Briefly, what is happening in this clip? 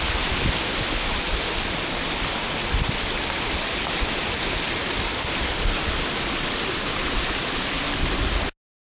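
Steady rush of running water, a stream in the flood-scoured gully, with a few faint knocks of stones underfoot.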